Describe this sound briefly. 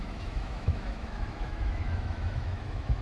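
Uneven low rumble of wind on the microphone of a bicycle-mounted camera, over faint street traffic noise.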